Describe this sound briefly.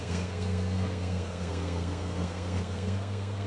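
Tracked demolition excavator's diesel engine running steadily.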